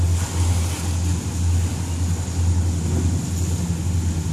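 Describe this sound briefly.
Double-stack intermodal container train rolling through a grade crossing: a steady, loud low rumble of the cars' wheels on the rails.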